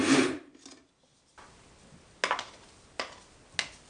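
Small electric food chopper whirring for about half a second as it minces cooked shrimp, stopping suddenly, followed by a few soft knocks as the minced shrimp drops into a bowl.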